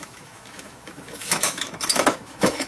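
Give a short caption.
Hard plastic clicks and knocks from a Keter Connect organizer case being handled and its latches worked.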